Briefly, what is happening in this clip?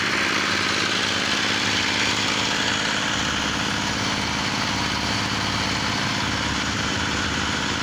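Small stationary diesel engine running steadily, driving a paddle mixer through a gearbox while the blades churn soil in a stainless tub.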